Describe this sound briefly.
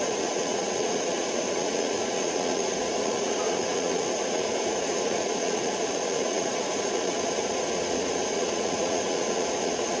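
Gas blowtorch on a canister burning with a steady hiss of its flame.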